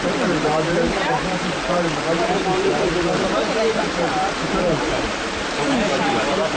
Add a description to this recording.
hikers resting by a mountain stream